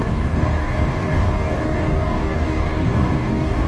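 Sport motorcycle engine running at a steady cruising speed, its pitch holding constant, over heavy wind and road rumble.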